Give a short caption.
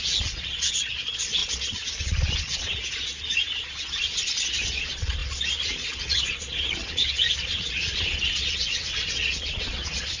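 A flock of budgerigars chattering and warbling without a break, with a few brief low thumps.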